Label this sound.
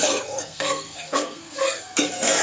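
frying pan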